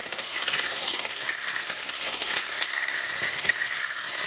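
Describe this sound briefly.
Electric hand mixer running with a steady motor whine, its beaters churning a runny cake batter of eggs, oil and cream cheese in a glass bowl.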